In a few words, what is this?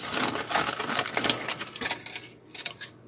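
plastic bag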